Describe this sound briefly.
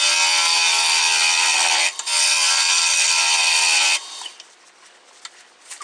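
Turning tool cutting a spinning spalted ash bowl blank on a wood lathe.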